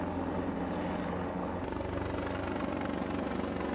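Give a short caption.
Heavy helicopter in flight at a distance, its rotor and turbines giving a steady drone.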